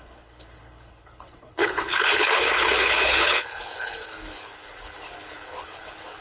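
Electric mixer-grinder blending banana, milk and ice cubes into a banana shake. About one and a half seconds in it gets much louder for just under two seconds, then drops back to a lower running noise.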